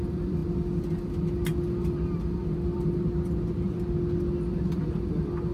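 Airbus A320 cabin noise while taxiing: the engines at taxi idle give a steady low rumble with a constant hum over it. A faint click comes just under two seconds in.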